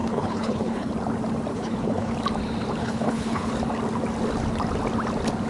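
Small boat under way on choppy water: a steady low hum with water lapping and many small ticks and splashes.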